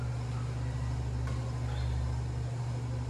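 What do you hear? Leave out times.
Spoon stirring a pan of thick sauce on a gas range, knocking and scraping against the metal.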